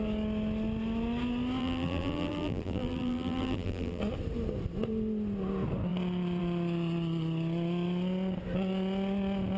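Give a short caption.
Audi quattro rally car's turbocharged five-cylinder engine at full effort, heard from a camera on the car's body. Its pitch climbs and drops back over and over as it accelerates and changes gear.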